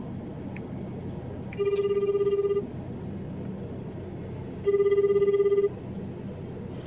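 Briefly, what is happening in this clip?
Telephone ringing tone through a smartphone's speaker.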